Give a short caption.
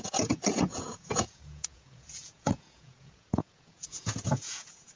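Hammer blows on a steel nail in a wooden plank.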